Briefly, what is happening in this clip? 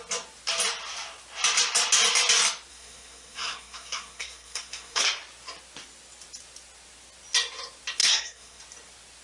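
Hand tools and bolts clinking and rattling against the thin sheet-metal dust shield and bellhousing of a 727 transmission as the shield is fitted. Sharp metallic clanks come in irregular clusters, some with a brief ring.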